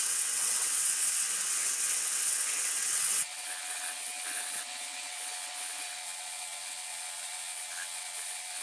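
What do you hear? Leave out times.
Pressure washer jet blasting the rusty air compressor pump's cylinder block clean: a loud steady hiss of spray.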